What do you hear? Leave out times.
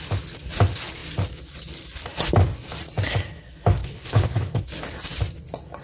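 Hands pulling and folding sticky, overnight-fermented bread dough in a stainless steel bowl.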